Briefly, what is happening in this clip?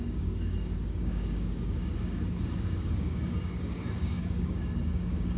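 Diesel locomotive idling with a steady low hum.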